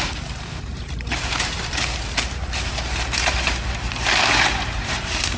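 Dry earth and leaf litter being scraped and scooped out by hand and with a knife blade, a run of short scratchy scrapes, the loudest near the end, over a steady low hum.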